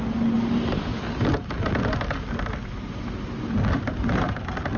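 Running noise of a Hong Kong double-decker tram heard from on board: a steady hum at first, then wheels clattering on the street rails with a couple of sharp knocks, about one and a half seconds in and near four seconds.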